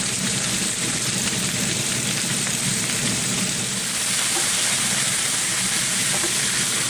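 Meatballs sizzling as they brown in a cast iron pan: a steady frying hiss that grows a little louder about halfway through.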